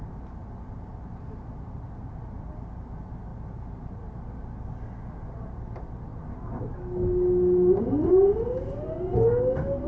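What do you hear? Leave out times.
The early Mitsubishi GTO VVVF inverter of a Kintetsu 3200 series electric train, heard on board.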